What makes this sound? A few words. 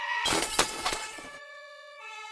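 siren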